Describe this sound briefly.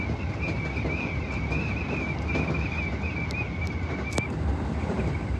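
Electric commuter train running at speed, heard from the front of the train: a steady low rumble of wheels on rail.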